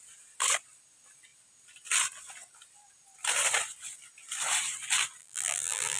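Maize leaves being stripped by hand from the stalks and gathered into an armful: a sharp snap about half a second in, then several bursts of rustling and tearing of dry and green leaves.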